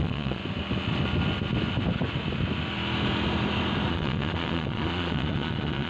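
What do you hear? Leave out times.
Hero Honda Splendor motorcycle's single-cylinder four-stroke engine running steadily while riding along a road, mixed with wind rushing over the microphone.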